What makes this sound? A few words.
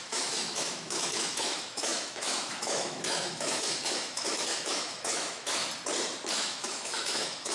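clogging taps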